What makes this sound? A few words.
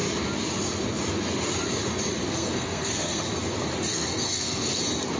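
freight train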